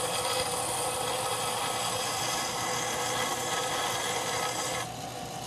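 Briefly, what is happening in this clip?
Central Machinery bench belt sander running.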